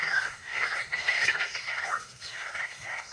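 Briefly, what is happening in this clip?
Chorus of tree frogs calling by the water: many overlapping trains of rapid pulsed croaks, going on without a break.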